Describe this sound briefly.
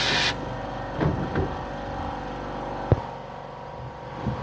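Abrasive blast-cabinet gun cleaning crankshaft parts.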